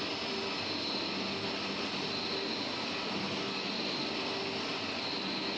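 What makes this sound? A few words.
machinery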